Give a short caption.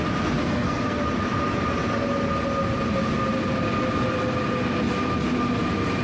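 CP series 3500 double-deck electric multiple unit arriving at the platform and running past.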